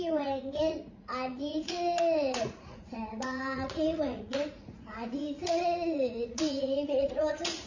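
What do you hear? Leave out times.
A young child singing with a pitched, gliding voice, clapping her hands as she sings. The singing starts after a brief pause.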